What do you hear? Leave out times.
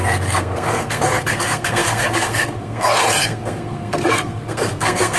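Wire balloon whisk mixing flour into wet banana batter in a large glazed ceramic bowl, the wires scraping and rubbing against the bowl in repeated strokes.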